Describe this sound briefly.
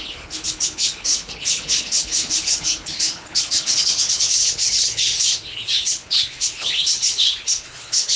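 A flock of budgerigars chattering: dense, rapid, high-pitched chirps from many birds at once.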